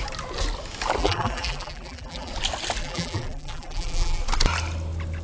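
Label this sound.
boat motor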